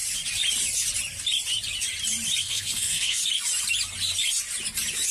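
A colony of small parrots, budgerigars and lovebirds, chattering together: a dense, continuous high twittering of many overlapping chirps.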